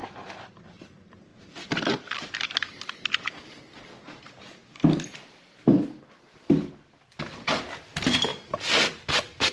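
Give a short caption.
Utility-knife blade scraping dried residue off a concrete floor in quick strokes, with a few knocks along the way.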